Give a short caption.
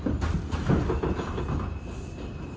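R142 subway train running, heard from inside the car: a steady rumble of wheels on rail.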